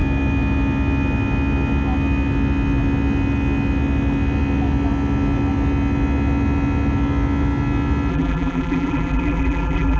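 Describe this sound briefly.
Airliner cabin noise inside an Airbus A319: the steady drone of its CFM56 engines and airflow, laced with several steady tones.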